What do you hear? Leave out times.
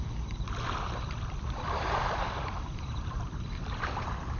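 Wind rumbling on the microphone.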